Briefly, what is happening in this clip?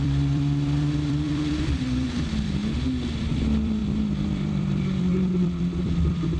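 Honda Civic rally car's engine under load at speed.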